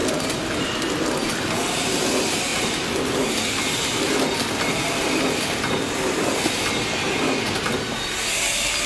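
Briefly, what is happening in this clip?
Horizontal flow-wrap (pillow) packaging machine running, a steady mechanical clatter and rattle with frequent clicks as it wraps chew sticks in film.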